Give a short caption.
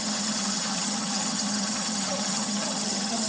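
Floating fish-feed pellet extruder and its drive motor running steadily under load: a constant low drone with a continuous high hiss, as puffed pellets stream out of the die.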